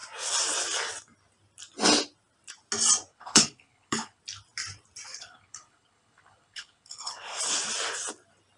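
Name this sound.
noodle slurping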